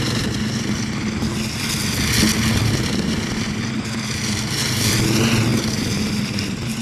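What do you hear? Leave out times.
DR Scout walk-behind brush mower's small gas engine running under load as it cuts through tall weeds, its pitch repeatedly dipping and recovering.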